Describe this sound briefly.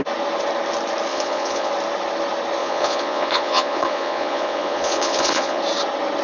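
Chef's knife cutting through a raw onion and tapping on a wooden cutting board: faint crisp slicing and a few scattered knife clicks.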